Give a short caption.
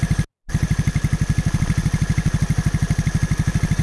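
A crane's engine running steadily with a fast, even beat.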